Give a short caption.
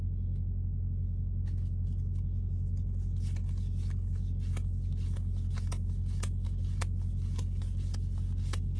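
Pokémon booster packs and trading cards being handled.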